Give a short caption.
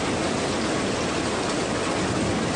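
Steady heavy rain falling on clay tile roofs and foliage.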